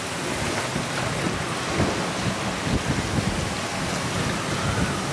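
Steady rushing of strong wind and water around a sailboat under sail in 17 to 20 knots of wind, with uneven low buffeting from gusts on the microphone.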